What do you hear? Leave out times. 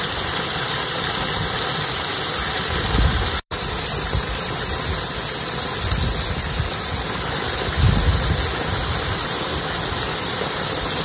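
Steady rush of water spilling over a small stone ledge in a stream, with occasional low rumbles in the background.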